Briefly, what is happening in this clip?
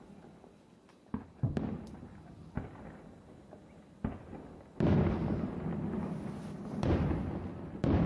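Aerial firework shells bursting.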